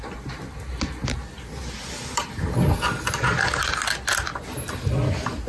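Small mechanical clicks from the controls of a Mamiya C330 Pro twin-lens reflex camera being worked by hand: a few single clicks, then a busier run of clicks about two and a half to four seconds in.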